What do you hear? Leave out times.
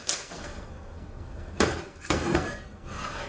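A series of sharp metal knocks and clinks.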